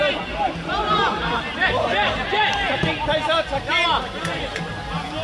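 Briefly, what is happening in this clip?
Voices calling out across a football pitch during play, unclear and at a distance.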